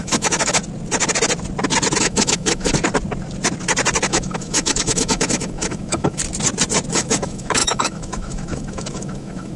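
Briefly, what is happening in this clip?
Kitchen knife chopping vegetables on a wooden cutting board: quick runs of light taps broken by short pauses, with a few sharper single knocks.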